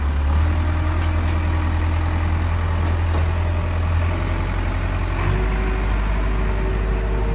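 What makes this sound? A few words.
engine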